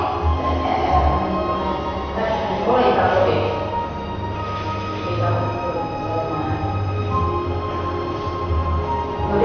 Atmospheric Cultural Centre
Wandering in the corridors of the centre the sounds of dancing and children facepainting come from behind doors and round corners. The piano is in a darkened wood panelled concert hall empty except for us.
16 June 2008